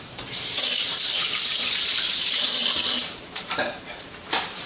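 Kitchen sink faucet running for about two and a half seconds as hands are washed under it, followed by a few light knocks and a sharp click near the end.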